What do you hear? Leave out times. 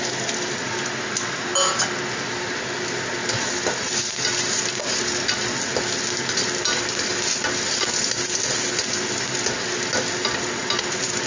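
Sliced ginger, garlic, red chili and carrot sizzling in hot oil in a wok, stir-fried with a spatula that scrapes and clicks against the pan.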